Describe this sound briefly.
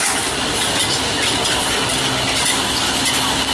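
A high gas wok burner's steady rush of flame and frying noodles sizzling in a heavy wok, with a metal spatula scraping and knocking against the wok now and then as the pad Thai is stir-fried.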